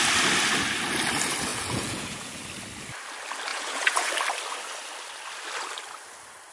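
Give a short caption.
Small waves washing onto a sandy beach.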